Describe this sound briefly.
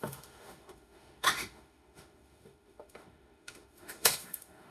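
Kitchen items being handled and set down on a granite countertop: a handful of separate sharp knocks and clinks, spread out.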